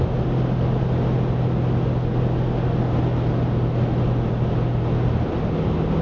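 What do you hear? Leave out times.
Car cruising at motorway speed, heard from inside the cabin: steady tyre and road noise with a low engine drone whose pitch shifts a few times.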